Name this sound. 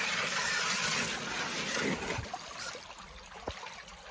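creek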